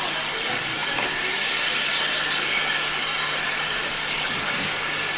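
Stationary steam locomotive No 3 Twizell hissing steam steadily, with no exhaust beats.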